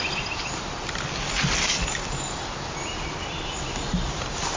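Wild birds singing: short, high, thin whistled notes at several pitches over a soft steady outdoor background, with a short burst of louder noise about one and a half seconds in.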